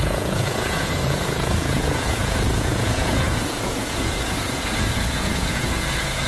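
Air-ambulance helicopter flying close by, its rotors and turbine engine making a loud, steady noise without a break.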